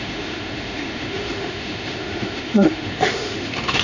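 Steady rushing hiss of a model railway freight train running along the layout's track, with a brief murmur of a man's voice about three-quarters of the way through.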